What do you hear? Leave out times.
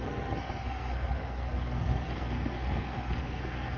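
Compact utility tractor's engine running steadily as its front-end loader pushes and carries dirt.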